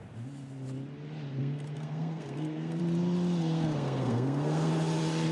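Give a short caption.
Historic rally car on a gravel stage, its engine revving hard as it approaches.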